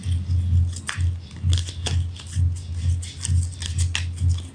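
Glossy football trading cards being shuffled through by hand: faint, irregular card-on-card slides and light clicks.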